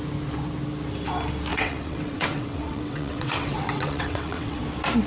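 Sparse light clicks and taps from children's plastic toys being handled, about half a dozen at irregular intervals, over a faint steady hum.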